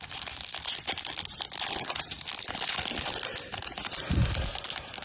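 Foil wrapper of a Panini Prizm basketball retail card pack being torn open and crinkled by hand, a dense run of crackling.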